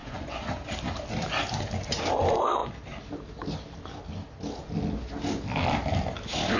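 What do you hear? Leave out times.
A bulldog and a small dog playing tug-of-war over a cloth toy: growling.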